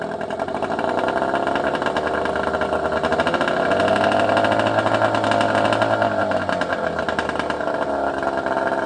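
15 hp two-stroke outboard motor revved up from idle, its pitch climbing over a few seconds, held briefly, then falling back to idle near the end.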